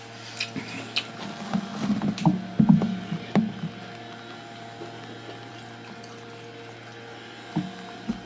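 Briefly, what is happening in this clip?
Close-up eating sounds: chewing, and seafood and shells handled by hand.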